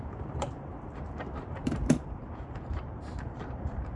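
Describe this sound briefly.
Hand tools on metal as a 13 mm nut is taken off with a socket wrench.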